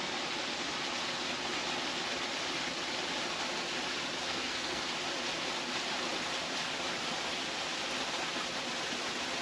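Small garden waterfall splashing over rocks into a shallow stream: a steady rush of falling water that cuts off abruptly at the very end.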